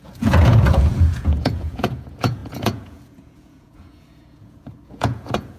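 Rustling handling noise with a low rumble, then a run of four sharp knocks and clicks about half a second apart, and two more knocks near the end.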